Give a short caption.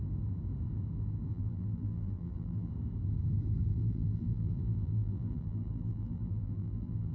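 Steady low rumble of a jet airliner's engines and rushing air, heard from inside the passenger cabin during the climb after takeoff.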